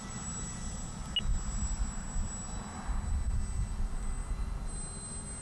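Wind buffeting the microphone in uneven low gusts, over a faint steady high-pitched whine, with one short high chirp about one and a half seconds in.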